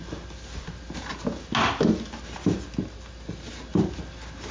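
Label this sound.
plastic parts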